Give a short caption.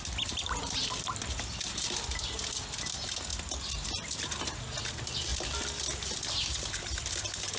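A group of ducklings peeping softly and feeding, with many small clicks and taps of bills pecking crumb feed in an aluminium bowl, over a low steady rumble.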